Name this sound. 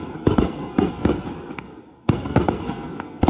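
fireworks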